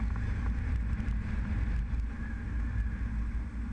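Motorcycle engine running steadily while riding along a city street, heard from on board as a continuous low rumble.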